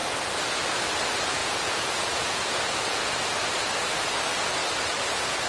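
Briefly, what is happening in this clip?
Steady, even rushing noise with no pitch or rhythm.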